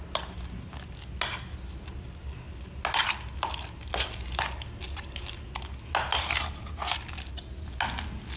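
Steel spoon stirring a thick, wet paste of ground chana dal and jaggery syrup in a stainless steel bowl, clinking and scraping against the bowl at irregular intervals.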